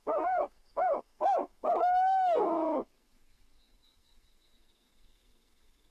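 Barred owl hooter, a mouth-blown owl locator call: five quick hoots, then one long drawn-out hoot that falls off at the end, in the rhythm of a barred owl's "who cooks for you". It is blown to shock a turkey gobbler into gobbling.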